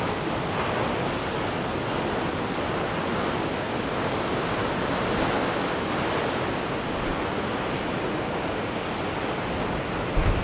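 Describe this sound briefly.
Heavy storm surf of 20-foot seas breaking on a rocky shore: a steady rushing wash of breaking water. A few brief low thumps of wind buffeting the microphone stand out now and then.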